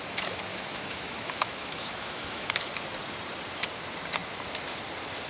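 A dozen or so sharp clicks at irregular intervals over a steady faint hiss.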